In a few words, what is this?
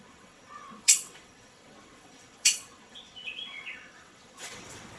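pruning shears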